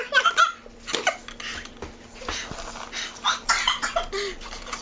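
Women's voices coughing, breathing hard and laughing, with a few unclear words, from the burn of very hot chicken wings.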